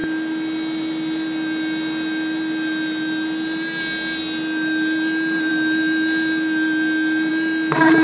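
Handheld sonic coin cleaner running with a steady electric hum, like an electric toothbrush. Near the end it breaks into a louder rattling buzz.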